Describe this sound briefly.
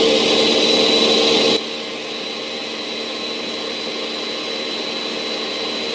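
Electric blender motor spinning up with a rising whine and running steadily, blending lumpy crepe batter smooth.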